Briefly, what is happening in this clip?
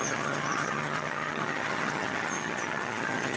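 Hands kneading and squeezing grated coconut in a clay bowl to press out coconut milk, with a few faint clicks, over a steady background buzz.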